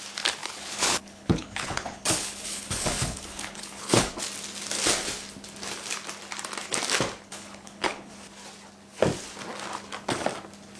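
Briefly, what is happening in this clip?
Plastic shopping bags and food packaging rustling and crinkling as groceries are unpacked onto a wooden table, with a few knocks as items are set down.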